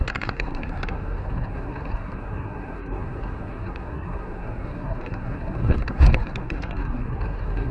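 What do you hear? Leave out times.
Car driving on a snow-covered road, heard from inside the cabin: steady engine and tyre noise.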